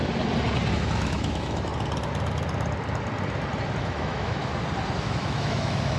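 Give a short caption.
Harley-Davidson V-twin motorcycle engine running loud and steady at low speed.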